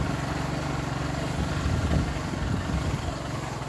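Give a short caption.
A motor vehicle heard from on board while moving.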